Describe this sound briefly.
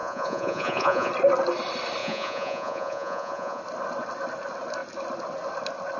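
Scuba diver breathing through a regulator underwater.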